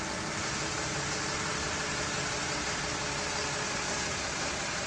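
TCM forklift engine running steadily at idle.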